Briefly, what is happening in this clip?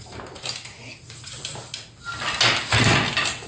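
Wooden floor loom worked by hand.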